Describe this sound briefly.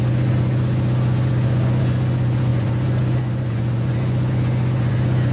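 Motorboat engine running steadily at towing speed, a constant low hum with a rushing wash of water underneath.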